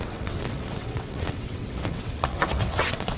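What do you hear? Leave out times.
Table tennis ball clicking.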